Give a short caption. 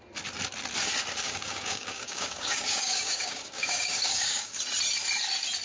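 Clear plastic wrapping crinkling and rustling as it is pulled off a miniature metal toy kitchen set, with a few light metal clinks from the small pots and utensils.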